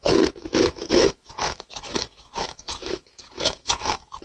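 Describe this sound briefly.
Pink-coloured ice being bitten and chewed: a run of sharp crunches.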